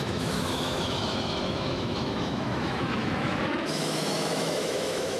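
Steady jet engine noise from F/A-18 Hornet fighters, its tone changing abruptly about four seconds in.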